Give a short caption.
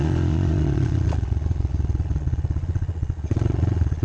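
2018 Honda CRF110's small single-cylinder four-stroke engine running under way as the bike is ridden.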